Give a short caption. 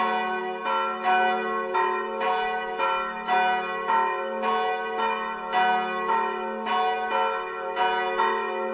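Several church bells swinging and ringing together in the tower, including bells with strike notes of F-sharp and A-sharp.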